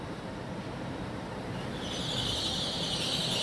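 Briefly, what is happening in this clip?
LNER Class 800 Azuma train slowing into a platform and stopping, its brakes giving a high-pitched squeal over a low rumble. The squeal comes in two stretches.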